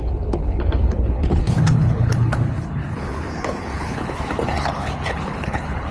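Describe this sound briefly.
Kick scooter wheels rolling on a concrete skate park surface, a steady rolling noise.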